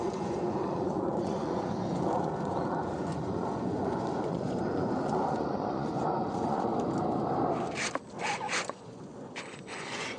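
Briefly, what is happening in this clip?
Radio-controlled scale rock crawlers climbing rocks: their small electric motors and geartrains run steadily while the tyres scrape and grind over the stone.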